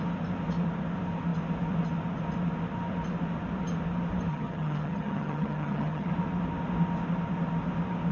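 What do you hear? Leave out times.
Steady running noise heard inside a Sapporo Municipal Subway Tozai Line 8000-series rubber-tyred train car travelling through a tunnel. A constant low hum carries a faint steady whine on top, and the level holds even throughout, as the train runs at a steady speed.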